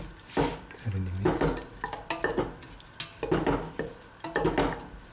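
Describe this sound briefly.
A spatula stirring and scraping duck meat, chillies and spices around a stainless steel pot, with irregular clacks and scrapes against the metal.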